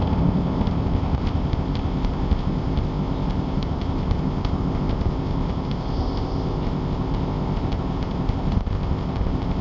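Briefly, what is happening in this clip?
Steady engine and tyre noise of a car driving on a road, heard from inside the cabin through a dashcam microphone.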